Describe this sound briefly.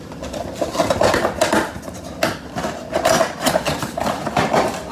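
Cardboard trading-card mega box being opened by hand: scattered taps, scrapes and flap sounds of the box.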